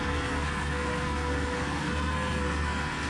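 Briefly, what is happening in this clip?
Hydraulic car crusher pressing its lid down onto a car body, the power unit running with a steady hum over a heavy rumble, and metal crackling and crunching as the car is flattened.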